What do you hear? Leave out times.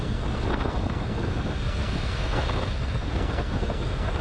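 Wind buffeting the microphone on a motorcycle at highway speed, with the engine and road noise underneath, steady throughout.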